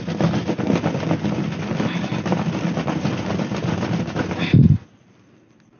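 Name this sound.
shaken cloth bundle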